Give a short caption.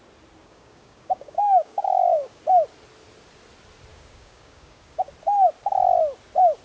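Spotted dove cooing.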